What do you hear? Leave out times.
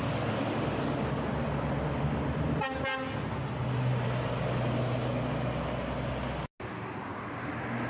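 Articulated lorries driving past close by, their diesel engines and tyres rumbling steadily.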